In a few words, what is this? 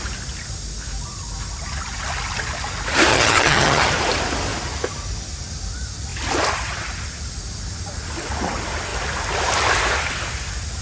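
sea waves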